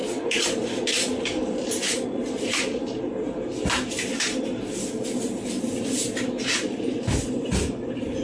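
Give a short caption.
Kitchen wall cupboard being opened and closed while things are taken out and handled: a few sharp knocks.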